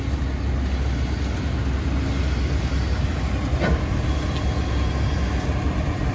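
Steady low rumble of a vehicle under way, engine and road noise, with a single faint click about three and a half seconds in.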